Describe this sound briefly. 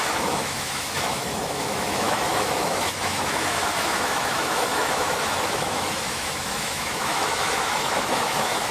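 High-pressure water jet spraying onto a Caterpillar 992K wheel loader's steel bucket and tyres: a loud, steady rushing hiss of water.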